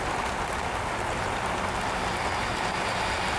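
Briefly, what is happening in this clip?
Steady background room noise: an even hiss with a faint low hum, with no distinct events.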